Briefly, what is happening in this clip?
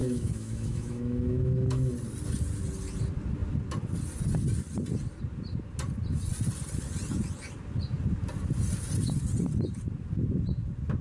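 Oiled whetstone drawn by hand along a shashka saber's steel blade.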